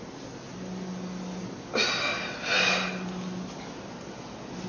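A woman's hard, forceful breaths through the mouth as she works through crunches: two sharp exhalations about two seconds in, close together. A low hum comes and goes about every two seconds underneath.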